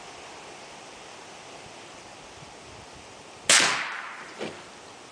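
A custom 9mm Benjamin Discovery PCP air rifle fires one shot: a single loud, sharp report that rings off quickly, followed about a second later by a second, fainter crack. A steady background hiss runs underneath.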